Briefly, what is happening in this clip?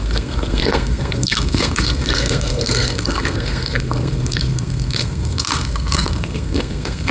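A person chewing and crunching mouthfuls of spiced rice and spicy stir-fried shrimp close to the microphone: a dense, irregular run of sharp crunches and clicks.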